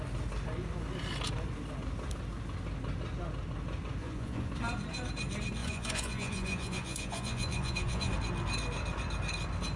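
Machinery running with a steady low hum, joined about halfway through by a fast, even rasping rhythm.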